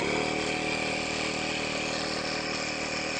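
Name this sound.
tyre inflator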